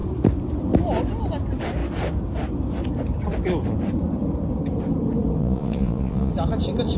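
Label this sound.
ambience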